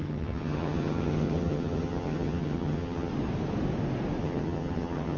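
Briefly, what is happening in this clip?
Storm surf breaking and washing up the beach, steady and continuous, with wind on the microphone.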